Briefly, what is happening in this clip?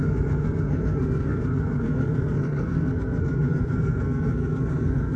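Gehl corn chopper and a 1941 Farmall H tractor's four-cylinder engine running together as corn stalks are fed through, a steady mechanical drone.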